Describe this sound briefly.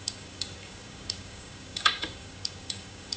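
Computer mouse clicking faintly and irregularly as on-screen pieces are selected and dragged.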